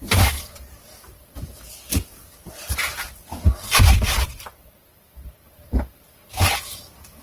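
Scattered rustles, scrapes and knocks of a man moving through a narrow log doorway and handling a log, with one louder knock about three and a half seconds in.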